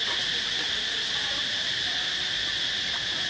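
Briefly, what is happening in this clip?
Steady, shrill insect chorus, a constant high drone, with faint short chirps now and then and a couple of brief clicks above it.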